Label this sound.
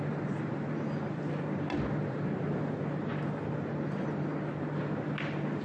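snooker balls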